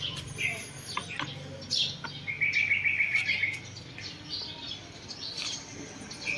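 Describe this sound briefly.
Small birds chirping in short scattered calls.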